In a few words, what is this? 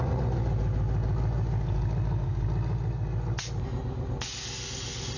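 car engine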